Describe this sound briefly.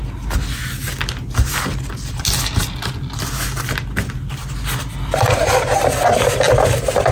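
Handling taps and light clicks on plastic and rubber.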